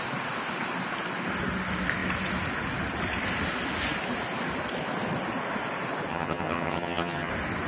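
River water washing against shoreline rocks as a steady rush of noise, with wind rumbling on the microphone from about one and a half seconds in.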